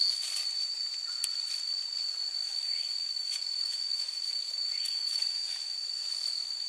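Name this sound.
insects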